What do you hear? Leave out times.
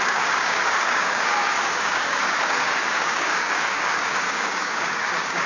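Audience applauding.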